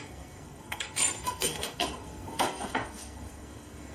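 Metal spoon clinking against a cooking pot and jar as sugar is spooned in: about a dozen sharp, irregular clinks, most of them in the first three seconds.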